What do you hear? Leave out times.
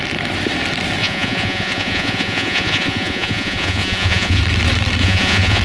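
Steady rain falling, a continuous hiss with the patter of many drops.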